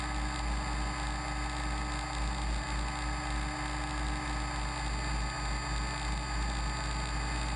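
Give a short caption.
Align T-Rex 550E electric RC helicopter heard from its onboard camera: a steady whine from the brushless motor and gears over the low beat of the rotor.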